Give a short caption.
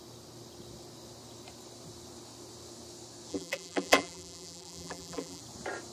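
A cluster of short, sharp clicks and knocks from empty aluminium drink cans being fitted together and a caulking gun being set down on a glass pane.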